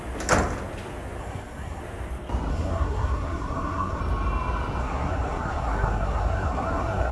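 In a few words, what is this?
siren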